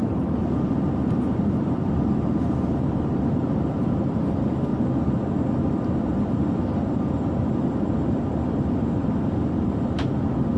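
A steady low rumble of running machinery, with a faint thin high whine over it and a few faint light clicks.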